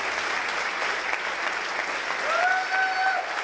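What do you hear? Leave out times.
Audience applauding steadily, with a few short whoops and cheers on top.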